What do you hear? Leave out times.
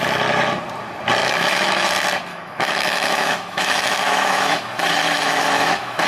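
Tatra 813 8x8 truck's diesel engine working hard on a climb.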